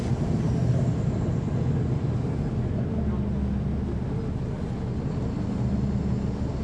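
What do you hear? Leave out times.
Caterpillar C13 ACERT diesel engine of a NABI 40-SFW transit bus running, heard from the rear seats close to the engine.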